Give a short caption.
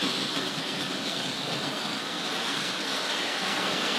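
Hornby Dublo A4 Pacific model locomotive, with its horseshoe-magnet motor, running on three-rail tinplate track with tinplate coaches.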